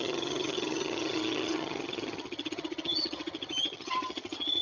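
Motorcycle engine running as the bike pulls up, getting somewhat quieter about one and a half seconds in. A few short, high squeaks come in over it in the last couple of seconds.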